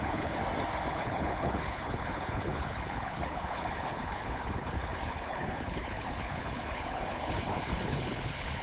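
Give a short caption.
Versatile 435 four-wheel-drive tractor's Cummins diesel engine idling steadily.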